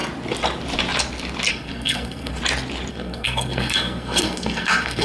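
Close-miked wet chewing and lip-smacking of a person eating sauce-coated seafood boil: a scattered run of soft clicks and squishes.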